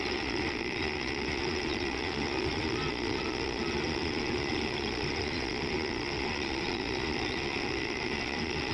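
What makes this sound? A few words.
outdoor ambience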